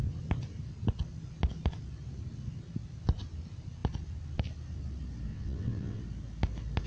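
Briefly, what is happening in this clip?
Typing on a smartphone's on-screen keyboard.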